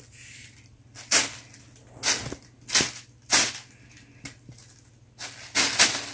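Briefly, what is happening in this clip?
Thin plastic shopping bag crinkling and rustling in irregular bursts with short pauses as a cat paws and noses at it.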